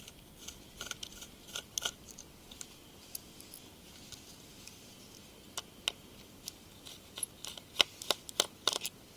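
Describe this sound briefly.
Small Phillips screwdriver undoing the tiny screws around the rear housing of a Samsung Galaxy Note 2.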